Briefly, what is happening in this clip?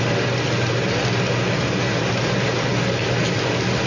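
Pork belly slices sizzling and crackling in a nonstick frying pan as they are turned with metal tongs, over a steady low mechanical hum.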